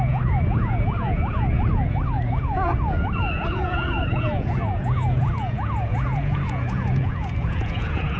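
Fire engine siren sounding a fast yelp, its pitch sweeping up and down about two and a half times a second, fading out near the end. A steady low hum lies beneath it.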